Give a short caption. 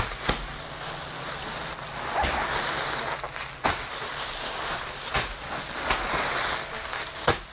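Plastic rustling and crinkling in repeated swells, with sharp crackles and knocks, as plastic-wrapped clothing packs are pulled out of a black plastic liner inside a sack bale. A steady low hum runs underneath.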